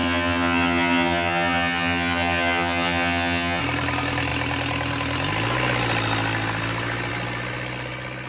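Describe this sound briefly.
Mahindra 475 tractor's diesel engine working hard under the load of a fully laden trailer.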